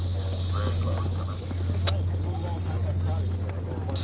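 A steady low mechanical hum under faint distant voices, with a single sharp click about two seconds in.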